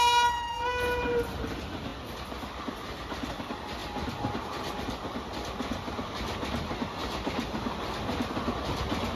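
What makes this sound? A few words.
train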